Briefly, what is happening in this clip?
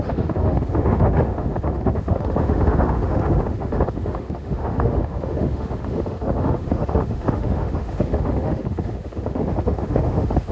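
Loud wind buffeting the microphone by choppy sea, a rumbling rush that rises and falls in gusts.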